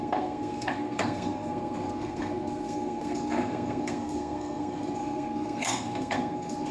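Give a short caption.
Scattered metal clicks and clinks as a steel lock body is handled and set against a steel door edge, over a steady hum.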